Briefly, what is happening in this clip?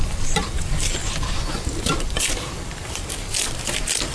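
Fillet knife cutting a bass fillet away along the backbone and ribs: a run of scattered small clicks and scrapes as the blade works over the bones.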